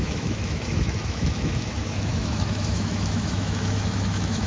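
Steady sizzling of tofu frying in hot oil, with a low steady hum underneath.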